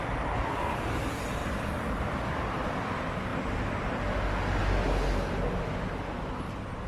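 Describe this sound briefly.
Road traffic going past.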